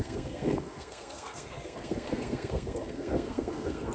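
Wind rumbling and buffeting on the microphone of a camera carried outdoors, with voices of people in the background.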